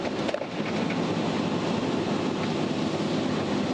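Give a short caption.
Mercedes-Benz Actros truck driving, heard from inside the cab: a steady drone of diesel engine and road noise.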